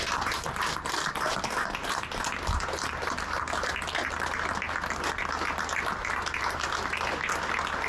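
A crowd of people lining a street applauding: steady hand-clapping from many pairs of hands.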